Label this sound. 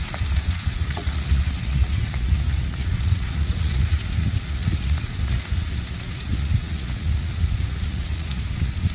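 frying food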